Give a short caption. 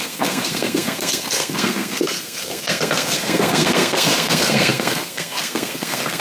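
A small dog and a kitten play-fighting on a bed: irregular rustling and scuffing of the duvet under their paws and bodies as they pounce and tumble.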